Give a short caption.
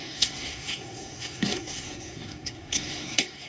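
Knife blade cutting a piece of hard felt on a hard worktop: irregular scraping strokes and sharp clicks as the blade draws through the felt and taps the surface.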